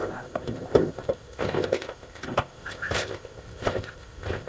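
Irregular knocks and clicks from the hard plastic body shell of a 1:8 scale RC rally car being handled, roughly one a second.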